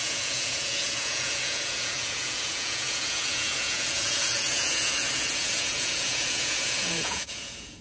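Kitchen tap running a steady stream of water into a stainless-steel sink of greens soaking in water, rinsing the leaves; an even, steady hiss of splashing water.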